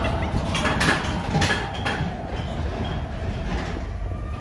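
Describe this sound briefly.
Matterhorn Bobsleds coaster car running along its tubular steel track: a steady rumble of the wheels with a few clicks.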